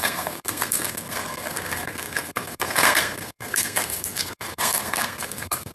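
3D-printed plastic kaleidocycle being turned by hand: its plastic links and discs give light, irregular clicks and short scrapes as it folds through its cycle, with a louder cluster of clicks about two and a half seconds in.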